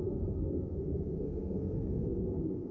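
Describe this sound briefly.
Underwater noise picked up by an action camera in its waterproof housing: a steady, muffled low rumble of water and bubbles.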